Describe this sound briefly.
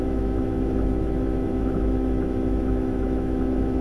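Steady electrical hum made of several constant tones over a low rumble.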